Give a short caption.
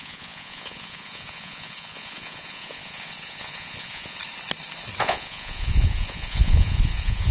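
Tomatoes and capsicum frying in a pan on a small camp stove: a steady sizzling hiss.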